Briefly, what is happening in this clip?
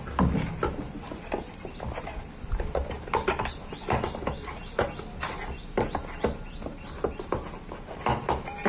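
Hands kneading stiff flour dough in a stainless steel bowl: irregular slaps, knocks and sharp clicks of dough, hand and bowl.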